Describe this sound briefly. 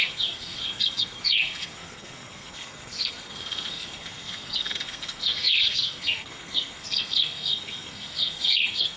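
Small birds chirping with short, high calls.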